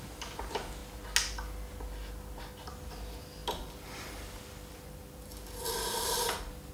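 A few light clicks and knocks as the chisel's jig and support are reset, then two short scraping passes, each under a second, of the chisel's edge across the Tormek T7's grinding stone.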